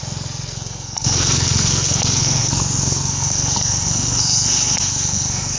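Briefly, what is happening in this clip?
Steady high-pitched chorus of insects, gently pulsing.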